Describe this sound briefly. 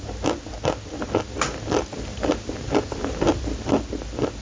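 Close-miked biting and chewing of a dry, chalky block of pressed powdered cream.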